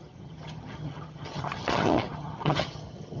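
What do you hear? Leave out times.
A few footsteps in flip-flops on stone in a quiet spell.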